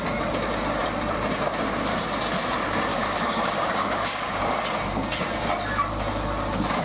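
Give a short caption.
Diesel engine of a JCB backhoe loader running while it demolishes a tin-roofed shack.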